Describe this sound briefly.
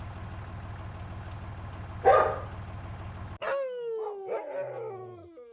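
A dog barking: a few sharp barks over a steady low tractor engine hum.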